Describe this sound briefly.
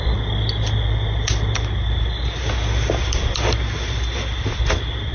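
Taurus Public Defender Poly revolver being handled before firing.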